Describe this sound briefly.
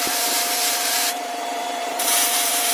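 Handheld grinder grinding steel in long passes, stopping briefly a few times, over a steady high whine.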